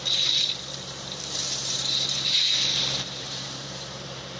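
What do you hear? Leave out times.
Kobelco SK140HDLC crawler excavator's diesel engine running steadily under working load.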